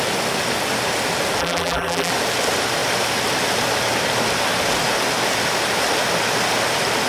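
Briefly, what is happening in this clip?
Steady rush and splash of water pouring over a small weir into a stream.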